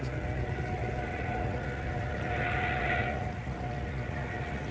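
A steady engine drone with a low rumble. Its hum dies away about three and a half seconds in, just after a brief swell of hiss.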